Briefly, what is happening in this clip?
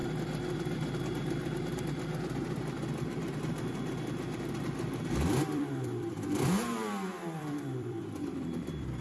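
Suzuki RG500 Gamma's square-four two-stroke engine idling steadily.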